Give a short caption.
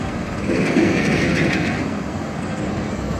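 Komatsu hydraulic excavator's diesel engine running under load as it works, a steady mechanical din with a low rumble that rises and falls, mixed with road traffic.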